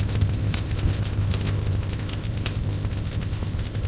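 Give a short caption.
Burning wood fire: a steady low rumble of the blaze with frequent sharp crackles and spitting pops from the burning wood.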